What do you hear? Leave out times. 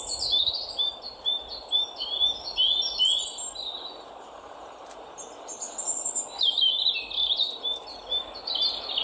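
Small songbirds singing in bursts of rapid, high chirps and trills over a steady low background hum.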